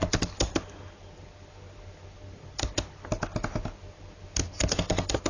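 Computer keyboard typing, in three quick bursts of keystrokes separated by short pauses.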